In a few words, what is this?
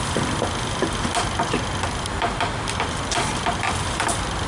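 propeller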